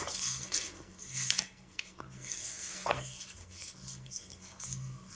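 Pages of a paperback colouring book being handled and turned: soft paper rustling and rubbing under a hand, with sharper page flicks about a third of a second, a second and a half, and two and a half seconds in.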